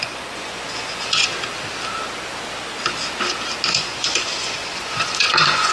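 Fillet knife cutting through a bluefish fillet on a bamboo cutting board to take out the pin bones: scattered light clicks and taps. Near the end comes one louder knock as the knife is laid down on the board.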